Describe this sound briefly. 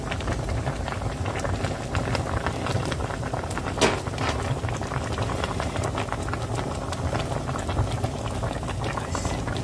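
Pot of gamjatang, a spicy pork-bone and potato stew, boiling with a steady dense bubbling crackle.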